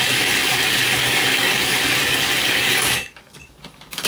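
Food processor motor running steadily with its S-blade chopping a thick mix of dates, almonds and seeds, cutting off suddenly about three seconds in. A few light knocks follow as the plastic bowl is lifted off the base.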